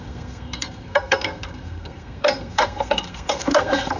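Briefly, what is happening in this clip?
Irregular sharp metallic clicks and clinks of hand tools working on an A/C refrigerant pipe fitting, coming in clusters with short pauses.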